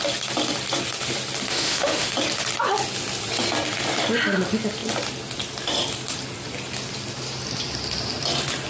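Cumin seeds, grated ginger and green chillies sizzling in a little hot oil in a kadai while being lightly sautéed. A metal slotted spoon stirs them, scraping and clicking against the pan.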